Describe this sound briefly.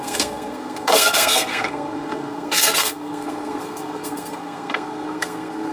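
A straightedge and steel rule handled against the plywood centerboard trunk: a string of taps and knocks.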